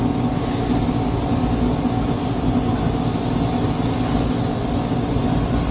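A steady low hum and rumble of machine-like background noise, with a constant tone in it and no sudden sounds.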